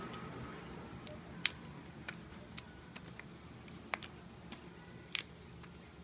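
Hand-held chestnut peeler cutting raw chestnut shells: about nine sharp, crisp clicks and snips, spaced irregularly as the jaws bite through the shell.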